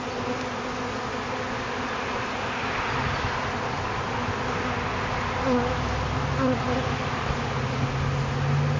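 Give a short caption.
Honey bees buzzing around the entrance of a wooden hive: a steady hum of many wings, with a few brief louder buzzes. It is a newly hived colony settling in, bees flying in and out of the entrance.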